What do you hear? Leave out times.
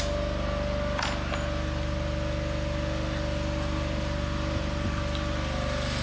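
An engine running steadily at an even pitch.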